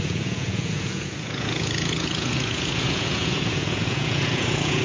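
Small vehicle engine running steadily close by, a low rapid thrum, with the noise of traffic on the wet road around it.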